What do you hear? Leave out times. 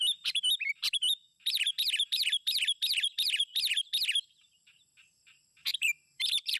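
Sooty-headed bulbul singing loudly.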